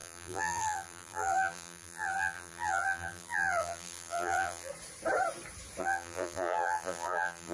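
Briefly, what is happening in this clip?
A litter of 31-day-old Doberman puppies whining and squeaking at their food bowls: many short, high, bending calls one after another, often overlapping.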